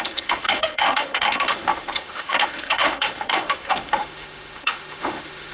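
Irregular clicks and clatters of a plastic hamster wheel as hamsters clamber into and around it: a dense run of uneven clicks for about four seconds, then two more single clicks.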